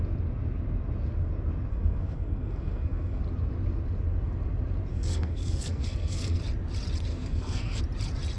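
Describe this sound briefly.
Steady low outdoor rumble.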